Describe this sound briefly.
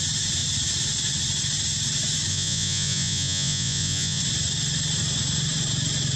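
Steady high-pitched insect chorus.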